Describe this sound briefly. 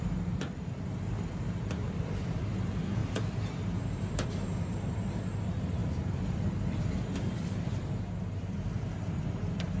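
Steady low hum and rumble of background noise.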